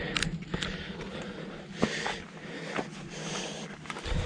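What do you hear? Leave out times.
Hiking boots stepping and scuffing on wet rock during a climb: irregular clicks and scrapes.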